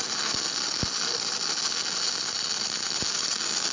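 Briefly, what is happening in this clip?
MIG welding arc running a vertical-down bead on steel plate.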